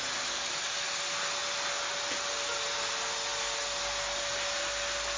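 Pet grooming blow dryer running steadily: an even rush of air with a steady whine from its motor.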